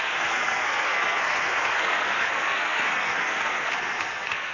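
A large audience applauding steadily, dying down slightly near the end.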